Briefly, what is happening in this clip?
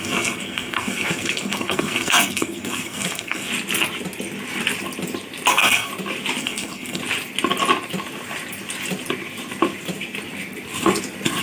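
Boiled elephant foot yam pieces being mixed by hand into a wet masala paste in a steel bowl: faint squishing and rubbing, with scattered light knocks of the yam and hand against the bowl.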